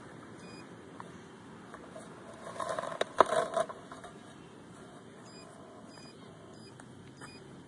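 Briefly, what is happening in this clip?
Metal detector beeping in quick runs of short, evenly spaced tones while soil is dug and scraped out of a hole in turf.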